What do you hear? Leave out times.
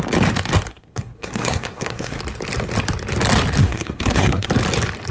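Plastic squishy packaging crinkling and crackling as it is handled, in irregular bursts of small clicks and rustles, with a few brief pauses.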